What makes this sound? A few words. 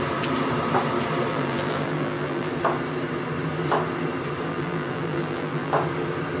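kitchen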